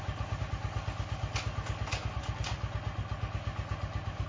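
Keeway Cafe Racer 152's single-cylinder four-stroke engine idling steadily, its exhaust note pulsing at an even, rapid rhythm. A few light clicks sound over it about one and a half seconds in.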